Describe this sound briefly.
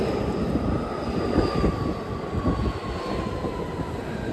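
An R211A New York City Subway train pulling into the station and braking to a stop. The wheels clatter over the rails, and the propulsion whine falls steadily in pitch as the train slows. A steady low hum follows while it stands.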